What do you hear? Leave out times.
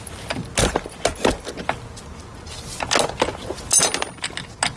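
Irregular metallic clinks and clicks of a socket and extension bar being fitted onto the front hub's driveshaft nut.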